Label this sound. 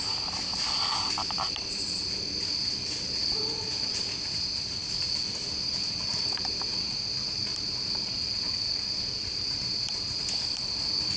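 horse hooves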